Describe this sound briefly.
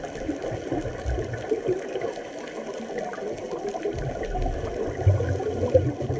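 Underwater ambience heard through a camera housing: a steady, muffled wash of water noise with irregular low rumbling surges that come and go.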